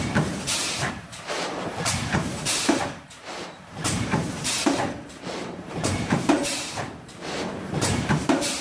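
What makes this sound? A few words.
thermoforming machine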